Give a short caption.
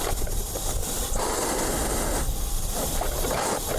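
Homemade steam motorcycle's steam engine warming up.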